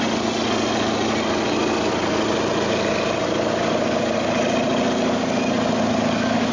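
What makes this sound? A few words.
truck engine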